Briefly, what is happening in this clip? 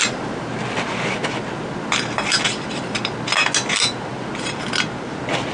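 Screwdriver scraping and clicking inside the housing of a Singer 201-2 potted sewing-machine motor, digging out old greasy crud. Short scrapes and sharp clicks come in scattered clusters.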